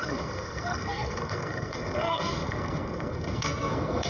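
Low, brief voices over steady outdoor background noise, with a couple of sharp clicks, the loudest one near the end.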